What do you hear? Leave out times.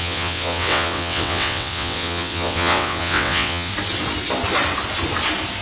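Hairpin assembly machine running: a steady hiss and low hum with frequent metallic clinks and clatters as the parts are handled.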